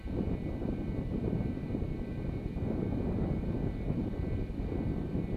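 Wind rumbling on the camcorder microphone: a steady low noise that swells and dips, with faint steady high tones above it.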